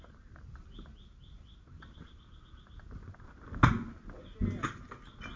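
A firefighter's hook smashing out window glass from the roof to vent smoke: two loud crashes of breaking glass about a second apart, near the end.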